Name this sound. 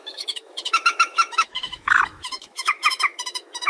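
moorhen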